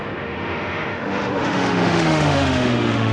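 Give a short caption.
Rolls-Royce V12 piston aero engine running on a stand with its propeller turning: first at a steady speed.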